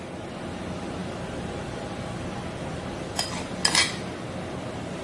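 A metal spoon clinking against dishes as grated cheese is spooned out of a ceramic bowl: a few short, light clinks about three to three and a half seconds in, over a faint steady hum.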